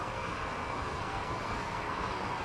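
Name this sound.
train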